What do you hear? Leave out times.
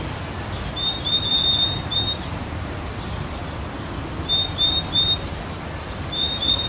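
Purple-throated euphonia (fim-fim) calling.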